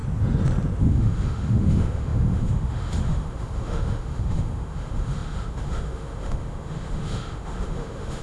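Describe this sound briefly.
Wind rumbling on the microphone while walking over dry leaf litter, with faint scattered footstep crunches.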